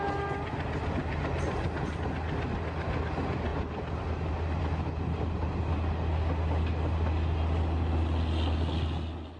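Passenger train coaches rolling past, a steady heavy rumble and rail clatter. A horn of several steady tones stops just under a second in. The sound cuts off suddenly near the end.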